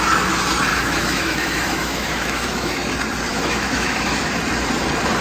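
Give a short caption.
Postwar Lionel toy train running on the track: the electric motor of the powered Erie Alco FA diesel unit whirring and the metal wheels rumbling along the rails.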